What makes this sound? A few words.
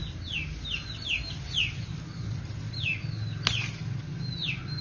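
chick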